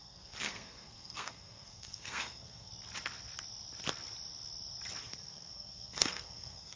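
Footsteps of a person walking, one step about every second, over a steady high-pitched trill of insects.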